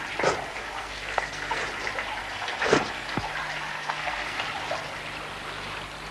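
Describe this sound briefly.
Water trickling in a cave.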